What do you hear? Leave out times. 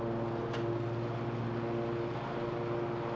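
Toro TimeCutter MyRide 54-inch zero-turn mower's engine and cutting-deck blades running while it mows field grass.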